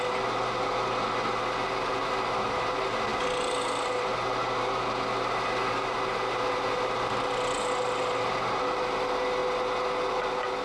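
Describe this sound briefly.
Drill press running steadily while its bit is plunged into a wooden strip again and again, boring a row of shallow half-inch holes.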